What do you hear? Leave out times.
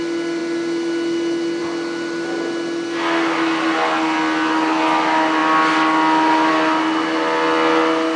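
Thickness planer running with a steady hum.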